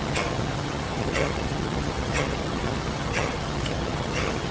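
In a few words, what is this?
clock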